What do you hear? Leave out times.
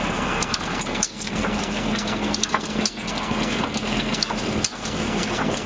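A tractor engine running steadily while it drives a 1985 Hesston 4800 large square baler through the PTO.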